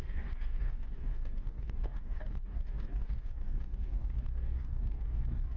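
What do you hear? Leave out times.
Vehicle driving along a dirt road, heard from inside the cab: a steady low rumble of engine and road noise.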